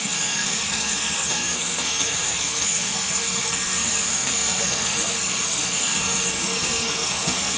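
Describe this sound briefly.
Grinding disc of a tool-post grinder working a metal part spinning in a lathe: a steady, unbroken hissing grind with a faint steady hum beneath it.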